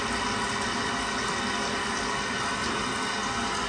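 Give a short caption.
Worcester combi boiler running steadily while hot water is drawn: a continuous mechanical hum with several steady tones and no change in pitch or level.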